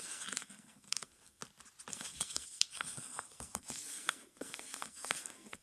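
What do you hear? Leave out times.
A sheet of A5 copy paper being folded by hand: irregular rustling and crinkling.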